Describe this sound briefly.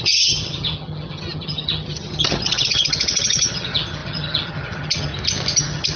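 Caged Fischer's lovebirds calling.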